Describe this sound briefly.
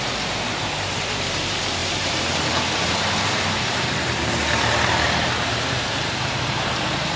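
Road traffic passing on a wet road.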